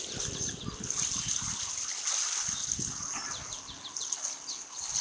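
Garbled nest-cam microphone audio: an irregular crackling rumble with a steady high hiss over it, the distortion of a faulty camera sound feed. In the second half, a run of short high bird chirps comes through.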